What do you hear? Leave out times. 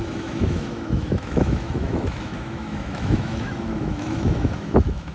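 Riding lawn mower engine running steadily as it mows.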